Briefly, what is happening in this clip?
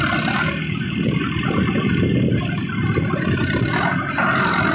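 Belarus tractor's diesel engine running under heavy load as it pulls a loaded trailer through soft, deep sand.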